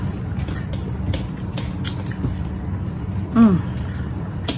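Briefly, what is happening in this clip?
Wet, clicking mouth sounds of people chewing and slurping noodles close to the microphone.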